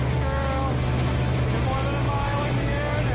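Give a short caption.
Steady, loud drone of a jump plane's engine and propeller heard from inside the cabin during the climb, with people's voices raised over it.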